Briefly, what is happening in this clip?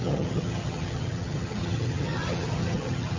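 Boat engine running with a steady low drone over water rushing in the churning wake.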